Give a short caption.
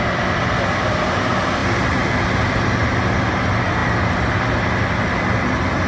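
Crawler bulldozers working dirt: a steady diesel engine drone with a faint high whine above it.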